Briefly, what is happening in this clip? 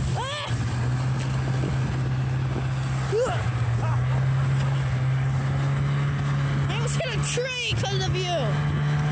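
Snowmobile engine running at a steady drone while towing a toboggan, heard from the toboggan behind it with wind and snow rush on the microphone.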